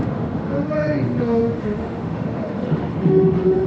City Centre - Drunk Man Singing